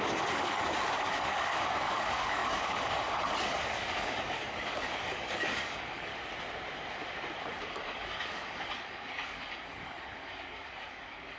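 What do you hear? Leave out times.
An express train's passenger coaches pass at speed close by, the wheels clattering over the rail joints in a loud, steady rush.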